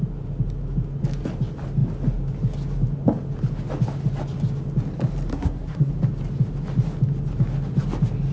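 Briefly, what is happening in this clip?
Tense film soundtrack.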